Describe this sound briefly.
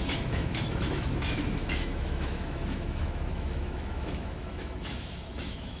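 British Rail Class 08 diesel shunter running with wagons, the engine rumbling and the wheels clicking over rail joints.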